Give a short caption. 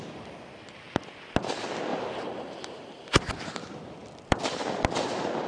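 Homemade nine-shot 25 mm firework cake firing.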